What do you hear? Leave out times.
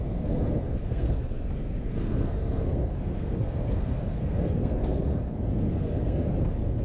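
Hang glider in flight: loud, steady airflow rushing over the glider and buffeting the camera's microphone, a dull rumbling hiss heaviest in the low end.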